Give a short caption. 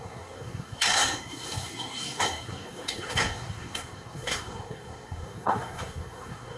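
Kitchen clatter as dishes and containers are handled and set down: a string of separate knocks, about half a dozen.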